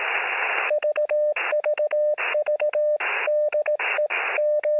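Morse code as heard on an amateur-radio receiver: a steady CW tone of about 600 Hz keyed in dots and dashes. Static hiss fills the opening second and comes back in the gaps between letters.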